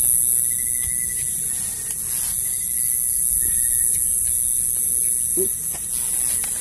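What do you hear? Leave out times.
Steady high-pitched chorus of night insects, with a low rumble underneath and a few faint clicks, like a metal spoon against the mess tin.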